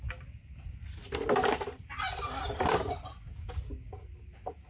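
Chickens clucking in two short, loud bursts, about one and a half seconds in and again near three seconds, with a few fainter clucks between.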